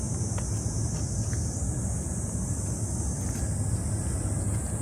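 Cicadas singing in chorus, a steady high-pitched drone throughout, over a low background rumble. A sharp click comes near the end.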